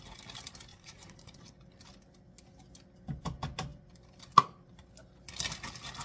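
Plastic zip-top bag crinkling and a plastic measuring cup scooping chopped bell peppers, with bunches of light clicks and rustles and one sharp knock a little past halfway.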